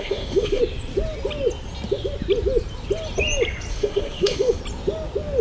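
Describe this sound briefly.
Low hooting calls, short arched notes in quick runs of two or three, repeated without pause, with scattered high bird chirps above them.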